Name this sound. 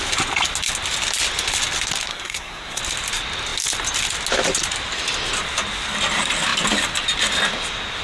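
wood fire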